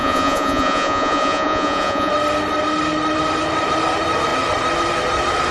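A steady, loud droning hum made of several held tones over a low rumble, the lower tone slowly rising in pitch.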